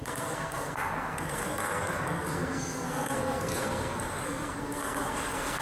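Table tennis rally: the ball clicking off the paddles and the table in a quick, uneven back-and-forth.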